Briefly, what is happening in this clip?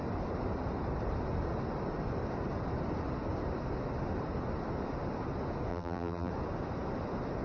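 River water pouring over a weir and churning below it: a steady roar of rushing water, even and unbroken throughout.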